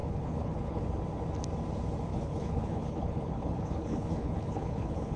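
Steady low rumble of a city bus's engine and tyres, heard from inside the bus as it drives, with one brief click a little under one and a half seconds in.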